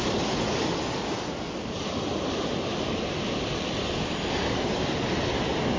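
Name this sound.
ocean surf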